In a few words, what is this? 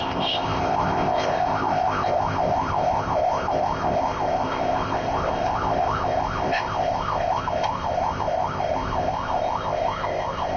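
siren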